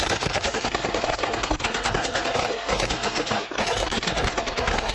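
Several automatic rifles firing rapid bursts into the air at once, overlapping into a dense, continuous crackle of shots that dips briefly twice near the middle.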